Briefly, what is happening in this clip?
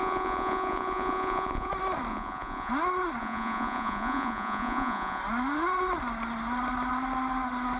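Aquacraft 2030 brushless motor of a rebuilt Miss Gieco 29 RC boat, heard from on board: a loud electric whine over the hiss of water.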